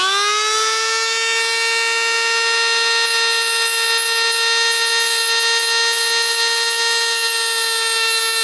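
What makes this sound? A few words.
rotary tool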